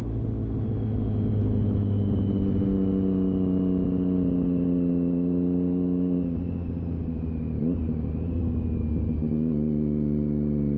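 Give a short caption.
2009 Triumph Street Triple 675's three-cylinder engine through a LeoVince GP 3-2 exhaust with dB-killer fitted, running under way from the rider's seat.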